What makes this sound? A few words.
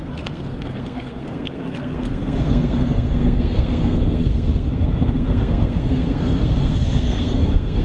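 train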